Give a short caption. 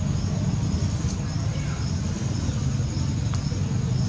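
Steady low rumble of a potter's wheel turning under a large clay pot, with a faint high, evenly pulsing chirp above it.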